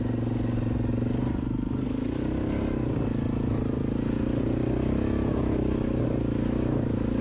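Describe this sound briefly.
ATV engine running steadily at a fairly constant speed.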